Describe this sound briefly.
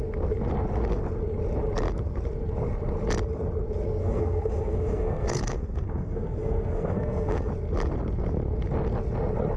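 Wind rumble on a bicycle-mounted camera's microphone and tyre noise from a bicycle ride along a street, with a steady hum and a few sharp knocks.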